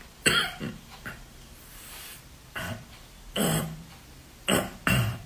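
A man clearing his throat and coughing in several short bursts, the first about half a second in and two close together near the end.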